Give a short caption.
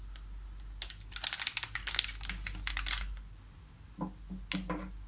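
Plastic chocolate-pack wrapper crinkling as it is handled and cut open with scissors, in several short spells with sharp snips and clicks between them.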